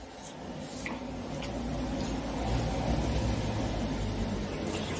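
A low rumble that swells over the first three seconds and then holds, with a few faint clicks of metal spoons against ceramic soup bowls.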